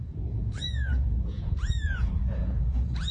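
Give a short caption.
Tiny kitten mewing: four short, high-pitched cries, each falling in pitch, over a steady low rumble.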